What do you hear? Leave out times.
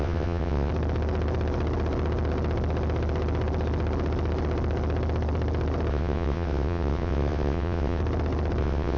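Boat engine running steadily, heard on board: a constant low drone with a steady hiss over it.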